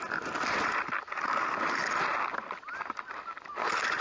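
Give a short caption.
Fir branches and needles scraping and rustling against a head-mounted camera as the wearer crawls through dense undergrowth, in irregular loud bursts with short lulls between.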